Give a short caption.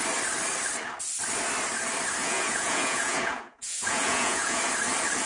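Paint sprayer spraying paint onto a wall.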